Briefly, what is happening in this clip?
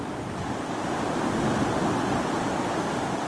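Ocean surf breaking on rocks and washing up a sand beach: a continuous rushing wash that swells and ebbs as each wave comes in, several times over.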